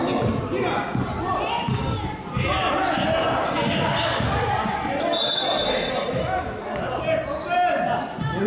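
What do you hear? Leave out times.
Basketball being dribbled on a hardwood court during a game, with players and spectators calling out, in a large echoing gym.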